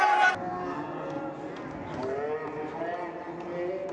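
Loud voices from the gym crowd, cut off about half a second in. What follows is the same live audio slowed down for a slow-motion replay: deep, long drawn-out voices that sound like mooing.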